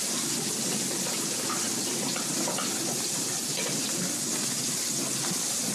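Turkey burger patties frying in oil in a skillet: a steady sizzle with scattered small crackles.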